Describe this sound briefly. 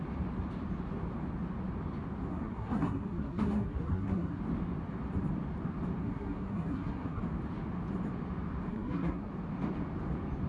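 Saint Petersburg Metro train running through a tunnel, heard from inside the carriage: a steady, loud rumble and rush of wheels on rail.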